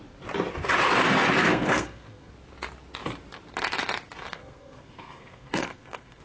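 Hands rummaging among plastic and foil-wrapped surprise eggs inside a giant paper egg shell. A rustle of crinkling and rubbing comes about a second in, followed by scattered light clicks and taps of plastic eggs knocking together.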